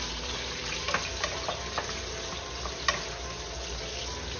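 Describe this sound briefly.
Sausage links sizzling as they fry in a frying pan.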